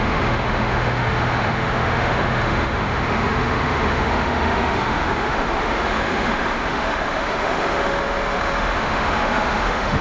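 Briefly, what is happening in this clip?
Freightliner FL80 truck's diesel engine idling steadily.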